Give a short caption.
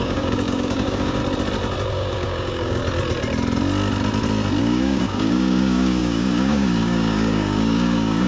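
Dirt bike engine under way on a trail.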